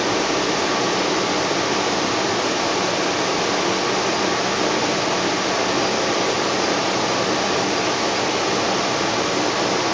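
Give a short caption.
Inside a 2010 NABI 31-LFW CNG transit bus with a Cummins L Gas engine and ZF transmission: the engine and drivetrain whine, wavering in pitch.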